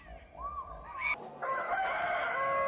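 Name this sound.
rooster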